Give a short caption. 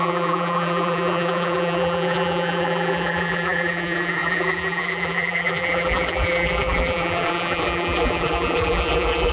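Small moped engine running under way.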